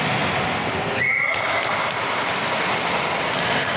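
Inline hockey sticks and puck knocking and clattering on a wooden floor during a scramble in front of the goal, with a referee's whistle blowing briefly about a second in to stop play.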